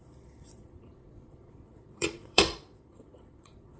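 A metal fork set down on a wooden cutting board: two sharp knocks close together about two seconds in, the second the louder.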